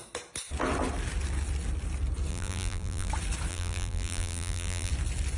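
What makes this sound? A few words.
clicks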